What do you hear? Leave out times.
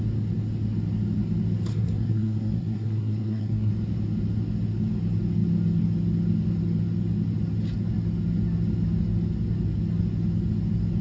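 Steady low drone of an airliner cabin, heard from a window seat with the jet standing on the ground.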